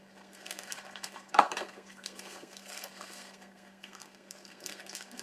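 Close-up eating sounds: chewing and biting into burgers, with crinkling of paper burger wrappers and short crackles scattered throughout. A sharp click about one and a half seconds in is the loudest sound, and a steady low hum runs underneath.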